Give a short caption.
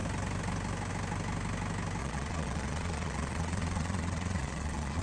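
Farm tractor engine running steadily while working the front-end loader, its note shifting a few times.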